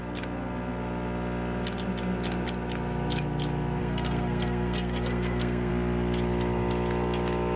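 Swiftpack Swiftcheck tablet counter dispensing softgel capsules: irregular light clicks, a few a second, as capsules drop one by one through the counting chute into a plastic bottle, over a steady hum.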